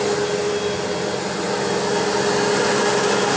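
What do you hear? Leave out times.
Sebo Automatic upright vacuum cleaner running on carpet: a steady motor whine with suction noise that swells and ebbs as it is pushed back and forth.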